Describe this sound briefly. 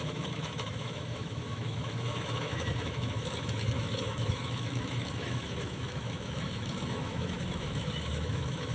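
A metal file rasping across the teeth of a hand saw, stroke after stroke, as the saw is sharpened.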